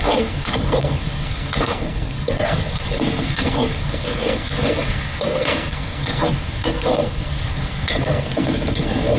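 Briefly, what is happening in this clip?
A utensil stirring curry paste in a non-stick wok, scraping and knocking against the pan in irregular clicks, over a steady sizzle of the paste frying in oil.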